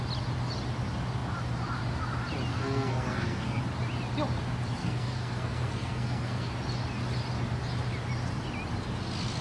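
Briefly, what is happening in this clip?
Outdoor background: a steady low hum and a wash of distant noise, with scattered faint chirps.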